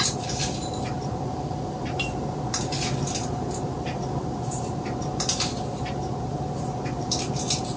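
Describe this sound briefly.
A plastic spoon scraping and tapping a small bowl while a dry spice mix of seeds, salt and sugar is spooned into small glass canning jars: scattered light clicks and taps. A steady low hum runs underneath.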